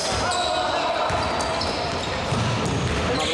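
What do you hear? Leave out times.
A basketball being dribbled and bouncing on a hardwood gym floor during play, with players' voices and shouts echoing through a large hall.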